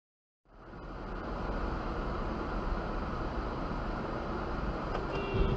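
Steady road and engine noise of a moving car, heard from inside the cabin on a snow-packed street, starting about a second in after silence. Near the end there is a sudden loud thump.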